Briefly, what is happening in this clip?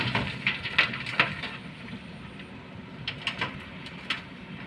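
Soil and rocks tipped from an excavator bucket crash into a dump truck's bed.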